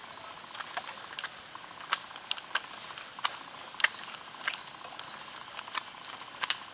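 Scattered water drops pattering irregularly on wet leaves and stones in a rain-soaked forest, over a steady soft hiss of light rain or drizzle.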